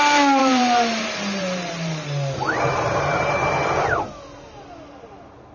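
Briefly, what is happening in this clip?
CNC router spindle motor running with a steady whine.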